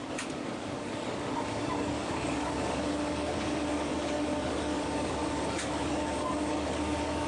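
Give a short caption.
Cab of a WDP4B (EMD GT46PACe) diesel-electric locomotive running at speed.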